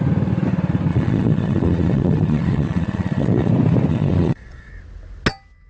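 A low engine rumble with a fast, even pulse runs until about four and a half seconds in and then cuts off. A single sharp airgun shot follows, then a fainter click.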